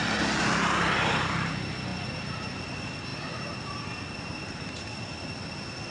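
Steady outdoor background rush with a broad swell of noise that builds to a peak about half a second in and fades away, over a faint steady high-pitched tone.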